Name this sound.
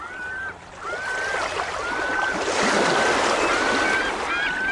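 bird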